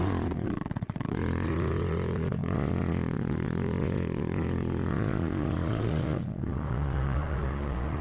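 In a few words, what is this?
motorcycle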